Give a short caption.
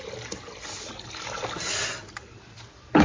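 Water pouring and trickling into a bucket.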